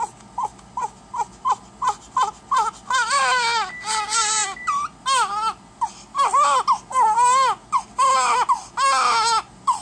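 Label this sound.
baby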